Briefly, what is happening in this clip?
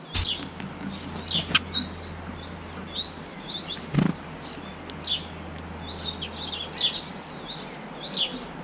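Small garden songbirds singing.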